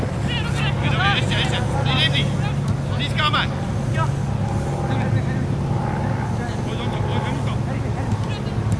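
Players calling and shouting across a football pitch in short, scattered calls, over a steady low engine-like hum.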